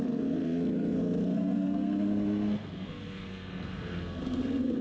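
KTM 125 SX two-stroke single-cylinder dirt bike engine running steadily on the throttle. About three seconds in the throttle closes and the engine drops back, then it picks up again near the end.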